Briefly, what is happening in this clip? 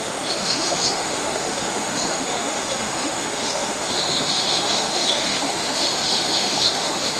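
Waterfall pouring onto rocks and rushing over a rocky streambed, a loud steady rush of water.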